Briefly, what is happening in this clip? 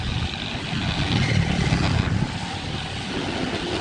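Electric orbital sheet sander running, its sandpaper pad scrubbing back and forth across a wooden tabletop, the noise rising and falling a little as it is moved.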